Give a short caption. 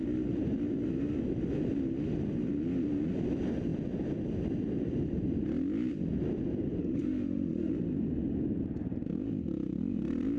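Dirt bike engine running hard over a dirt trail, its pitch rising and falling continuously as the rider works the throttle and gears.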